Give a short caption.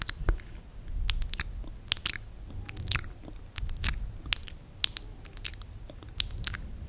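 Close-miked wet mouth sounds.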